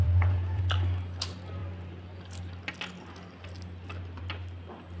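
Close-up chewing of a mouthful of rice and chicken curry, with scattered wet mouth clicks and smacks, over a steady low hum that drops in level after about a second and a half.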